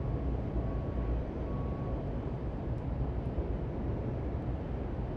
Walk through air conditioning alley (Kennet Wharf Lane) to the river, Vintners Place, Upper Thames St., London, UK - Walk through air conditioning alley to the river
On this walk, along Kennet wharf Lane, to the river one is enclosed by the industrial building on either side and immersed in sound from a succession of air conditioning outlets. When reaching the river bank loudspeakers can be heard. It is a guide on a passing tourist boat talking about the historic sights in view.